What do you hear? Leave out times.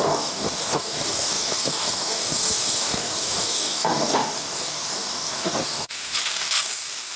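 Sliced rehydrated shiitake mushrooms and onions sizzling steadily in oil in a frying pan, with a few short scrapes and knocks of stirring.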